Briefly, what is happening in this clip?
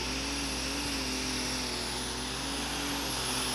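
Super stock pulling tractor's turbocharged alcohol engine at full throttle pulling the sled.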